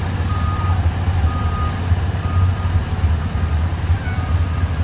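Fire engine's reverse alarm beeping about once a second, over the steady rumble of its idling diesel engine, as the apparatus backs into the firehouse.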